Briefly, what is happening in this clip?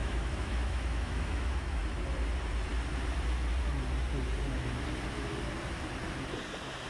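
Steady rush of an artificial waterfall pouring from a rock ceiling into a shallow pool.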